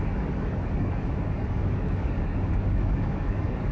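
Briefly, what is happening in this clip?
A car driving, heard from inside the cabin: a steady low drone of engine and tyre noise on a snowy, slushy road.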